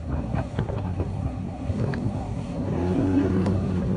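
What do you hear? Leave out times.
Evinrude outboard motor driving a deck boat at speed.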